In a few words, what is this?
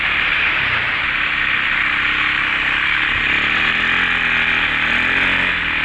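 motorcycle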